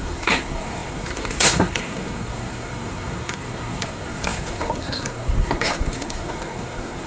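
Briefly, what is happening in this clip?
Scattered light clicks and taps of hands handling amplifier circuit boards and wiring.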